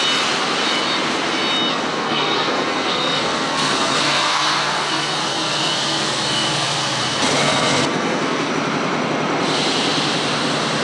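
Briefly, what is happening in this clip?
Steady hum and hiss of warehouse machinery, a forklift and a pallet shuttle at work.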